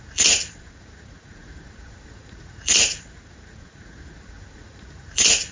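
Balisong trainer (Squid Industries Krake Raken V2.5) clacking three times, about two and a half seconds apart, as the handles snap against the blade with each loop of a flipping trick. Each clack is a sharp, quick double hit.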